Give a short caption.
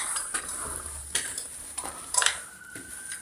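Footsteps climbing stone stairs: shoes scuffing and scraping on gritty steps, with several irregular sharp knocks.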